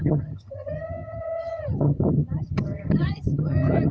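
A person's long held cheering call, about a second long, steady in pitch and then falling away at the end, followed by short shouts.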